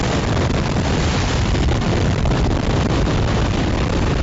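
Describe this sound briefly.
Beirut port explosion (ammonium nitrate): a loud, unvarying wall of noise, heaviest in the deep lows, that cuts in suddenly and holds without fading.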